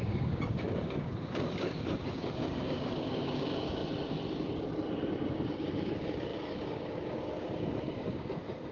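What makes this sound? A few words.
vehicle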